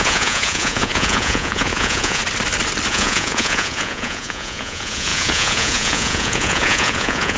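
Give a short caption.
Mountain bike clattering and rattling over a rocky trail at speed, the tyres and frame hammering on loose stones in a rapid, continuous racket.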